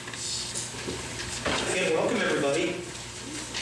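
A person's voice saying a few words that cannot be made out, about halfway through, over low room noise.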